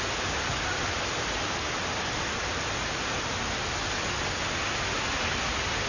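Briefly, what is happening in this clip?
Loud, steady rushing noise with no pitch or rhythm, cutting in and out abruptly.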